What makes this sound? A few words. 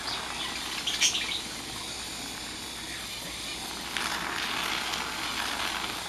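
spray foam can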